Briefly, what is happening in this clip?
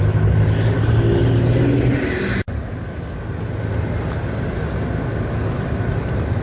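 Road traffic on a city street: car engines passing and fading several times over a steady traffic hum.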